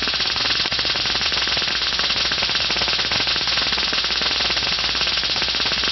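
Lakhovsky multiple wave oscillator sparking: a steady, rapid electrical crackle of sparks, many clicks a second, over a low hum.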